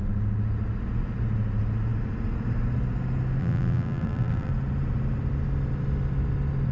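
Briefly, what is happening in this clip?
The 7.3-litre Power Stroke turbo-diesel V8 of a 1997 Ford F-350 running steadily under way, heard from inside the cab with road rumble.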